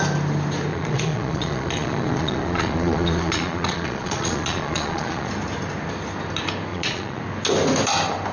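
Small metal clicks and clinks as a copper cable lug and a tubular box spanner are handled and worked together, with a louder metallic clatter about seven and a half seconds in.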